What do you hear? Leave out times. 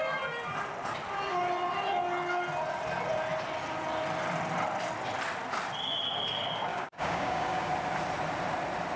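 Steady running noise inside a bus cabin.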